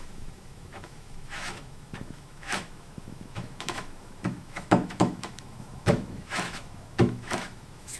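Fingertips tapping and pressing on a painted plywood cabinet top whose oil-based polyurethane coat is still tacky and has not cured. A dozen or so soft, irregular taps.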